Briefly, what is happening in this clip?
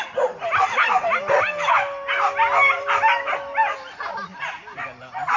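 Pack of hunting dogs yelping and barking excitedly, with many short, high yips overlapping almost without a break.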